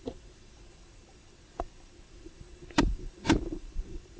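Low muffled rumble from a camera held at the waterline of a swimming pool, with a light knock and then two sharp, loud knocks about half a second apart, as water and the paddling white tiger cub bump against it.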